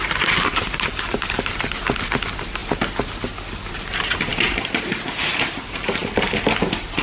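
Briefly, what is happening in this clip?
Plastic bag and cardboard packaging being handled and rummaged through.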